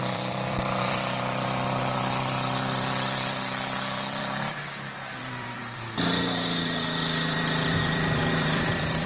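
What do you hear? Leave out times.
Modified farm tractor engine running at full throttle under heavy load while pulling a weighted sled, holding a steady pitch with slow dips and rises.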